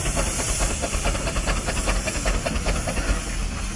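Steam wagon running with a steady hiss of steam and a quick, regular beat of exhaust chuffs, about four a second, that fades out near the end.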